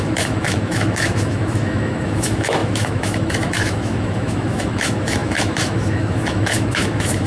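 A deck of tarot cards shuffled by hand, cards slipping and tapping against each other in irregular soft clicks, with one sharper snap a few seconds in.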